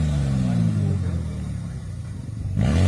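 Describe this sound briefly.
Off-road 4x4 competition vehicle's engine revving hard under load in deep mud.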